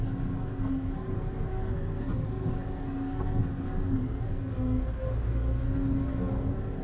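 Volvo EC140EL excavator heard from inside its cab: the diesel engine and hydraulics run steadily with a low rumble and a hum that wavers in pitch as the boom and bucket are worked.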